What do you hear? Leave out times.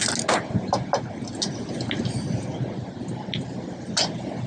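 Sharp little metal clicks and clinks of bolts and T-nuts being worked by hand on a metal roof rack's frame.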